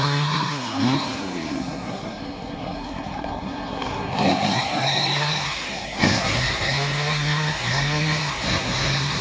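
Two-stroke chainsaw engine revved up and down over and over, its pitch rising and falling about once a second, with a smoother, steadier run for a couple of seconds in the first half.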